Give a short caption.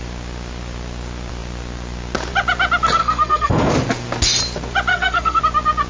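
Steady hiss and hum.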